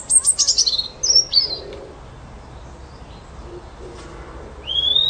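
A wild songbird singing: a quick run of high notes falling in pitch over the first two seconds, then a shorter, wavering high phrase near the end.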